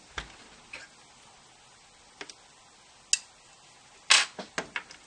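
Small hand tools and parts clicking and clattering on a workbench mat as a precision screwdriver and bits are handled and set down. Single light clicks come a second or so apart, then a quick run of four or five louder knocks about four and a half seconds in.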